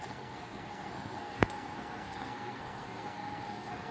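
Steady kitchen background hiss with a faint even hum, and one sharp click about one and a half seconds in, likely the steel ladle touching the pressure cooker.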